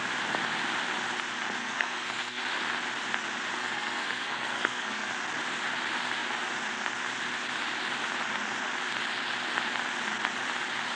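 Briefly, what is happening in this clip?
Surface noise of a 1929 Vitaphone sound-on-disc record playing a stretch with no recorded sound: a steady hiss with a faint low hum and a few sharp clicks.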